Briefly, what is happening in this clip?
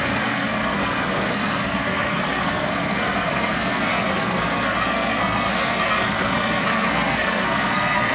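Boeing 929 Jetfoil's twin gas turbines running as the craft pulls away under waterjet propulsion.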